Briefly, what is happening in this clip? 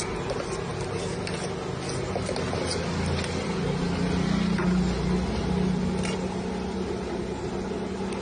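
A metal spoon stirring thick batter in a steel pot, with scattered taps and scrapes against the pot's side, over a steady low background hum.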